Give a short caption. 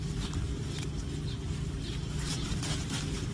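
Scattered light rustles and clicks of grass, leaves and stems being handled and trodden by feet in flip-flops, over a low steady rumble.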